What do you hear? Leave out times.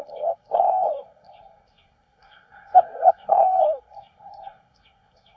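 Spotted dove cooing.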